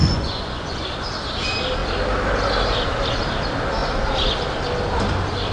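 A swoosh transition effect fades out in the first half-second. It leaves outdoor ambience: small birds chirping now and then over steady low background noise.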